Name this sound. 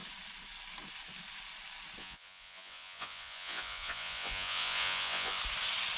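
frying food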